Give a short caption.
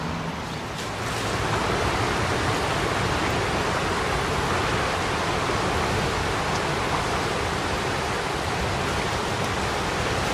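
Floodwater of the Fitzroy River rushing past submerged trees and banks: a steady, even rushing of fast water.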